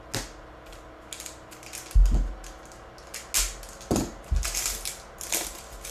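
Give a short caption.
Crinkling and crackling of a trading-card pack wrapper and cards being handled, in a string of short sharp rustles.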